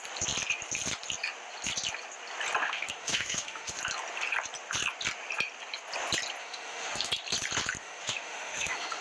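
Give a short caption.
Wet mukbang eating sounds: biting into and chewing a sauce-glazed fried chicken drumstick coated in cheese sauce, with sticky lip smacks and many small irregular clicks throughout.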